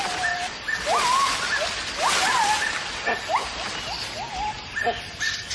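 White-handed (lar) gibbons calling: a run of short hoots, each rising sharply in pitch and some dropping back, about one to two a second, with leaves rustling briefly around the middle. These are the calls gibbons use to warn off intruders from their territory.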